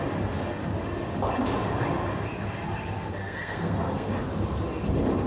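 Bowling alley din: bowling balls rolling down the lanes with a steady low rumble, and pins clattering a few times.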